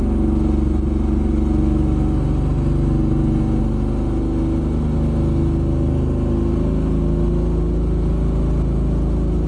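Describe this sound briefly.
Suzuki V-Strom 650's V-twin engine running on the move. Its pitch steps up and down as the throttle and gears change.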